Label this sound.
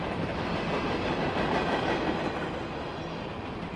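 train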